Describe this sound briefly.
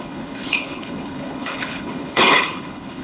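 Metal spoon and fork clinking and scraping against ceramic plates while eating.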